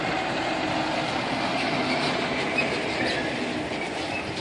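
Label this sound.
dump truck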